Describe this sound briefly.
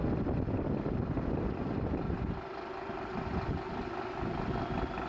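Diesel engine of a Scania fire engine running steadily at idle, with some steady tones over it.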